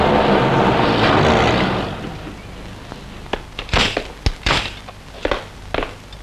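A car engine running, fading out about one and a half seconds in, followed by footsteps of several people walking: sharp, irregular steps, the loudest two near the middle.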